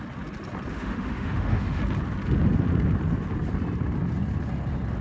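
Ride noise from a moving Bajaj Chetak scooter: steady wind rushing over the microphone with low road rumble.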